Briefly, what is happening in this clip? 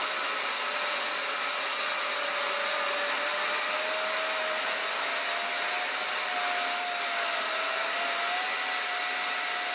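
ATEnge rechargeable electric air duster running: a loud, steady motor whine with a rush of air, first at its lowest speed.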